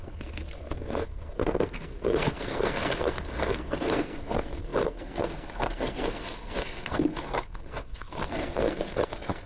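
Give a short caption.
Crushed ice being bitten and chewed close to the microphone: a rapid, uneven run of hard crunches, denser in spells.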